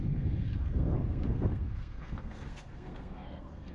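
Wind buffeting the microphone, a low rumble that eases off in the second half.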